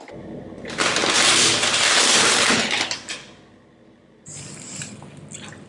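Paper takeaway bag crinkling and rustling as cardboard food boxes are pulled out of it, loudest in the middle. Softer bite sounds come near the end.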